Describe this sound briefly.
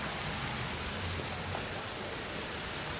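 Steady rain falling in a thunderstorm, a continuous even hiss of drops.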